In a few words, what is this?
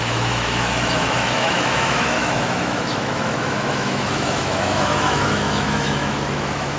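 jet airliner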